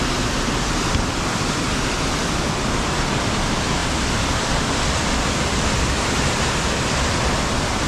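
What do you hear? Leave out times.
Waterfall: a loud, steady rush of white water cascading down rock.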